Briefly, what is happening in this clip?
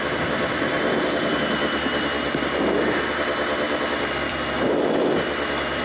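Peugeot 206 XS Group A rally car's engine running at standstill, heard from inside the stripped cabin.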